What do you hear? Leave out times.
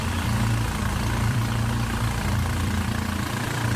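An engine running steadily at an even speed, with no revving or change in pace.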